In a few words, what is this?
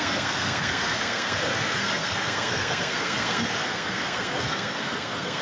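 rushing water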